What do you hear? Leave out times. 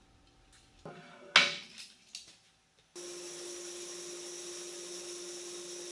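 A few sharp wooden knocks.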